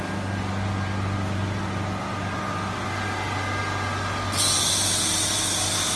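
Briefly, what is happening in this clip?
Industrial cube ice machine running with a steady low hum, broken by a few short knocks and clatters.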